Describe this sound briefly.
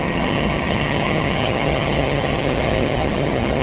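Yamaha YXZ1000R side-by-side's three-cylinder engine running under way on a dirt road, with heavy wind and road noise.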